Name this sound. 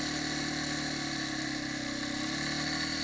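ATV engine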